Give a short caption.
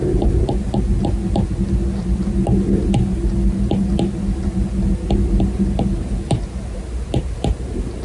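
Apple Pencil tip tapping and stroking on an iPad's glass screen.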